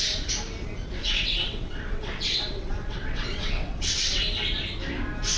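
Birds chirping faintly in the background: repeated short calls, about one or two a second.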